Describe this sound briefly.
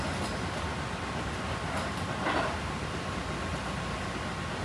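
Interior running noise of a Tobu 9050 series train's unpowered control trailer car (KuHa).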